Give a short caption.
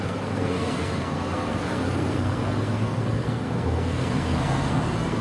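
Road traffic: a motor vehicle's engine and tyre noise as a steady low hum that slowly grows louder.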